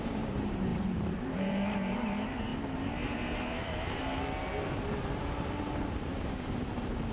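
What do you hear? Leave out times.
Mod Lite dirt-track race car's engine heard from inside the cockpit, at racing speed.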